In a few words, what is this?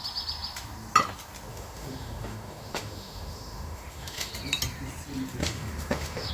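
cutlery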